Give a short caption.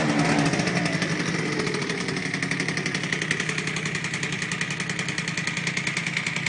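A series of light clicks and taps.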